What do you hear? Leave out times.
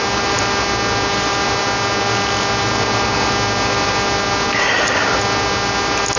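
Steady electrical mains hum with a buzzy edge, with a few faint handling knocks and rustles.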